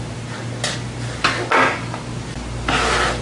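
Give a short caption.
Hands working on a notebook's drive-bay cover and parts on a wooden table.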